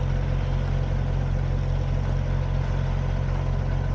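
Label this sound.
vehicle engine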